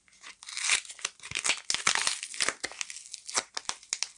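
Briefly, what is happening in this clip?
Paper and plastic soap wrappers crinkling, crumpling and tearing in irregular bursts as soap bars are unwrapped by hand.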